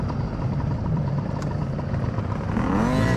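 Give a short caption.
Small 50cc kids' dirt bike engines revving up and down over and over.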